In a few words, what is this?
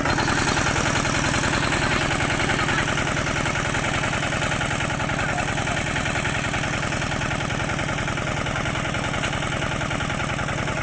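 tractor engine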